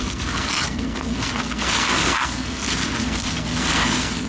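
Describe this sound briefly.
A soapy, water-soaked sponge squeezed by hand in thick suds.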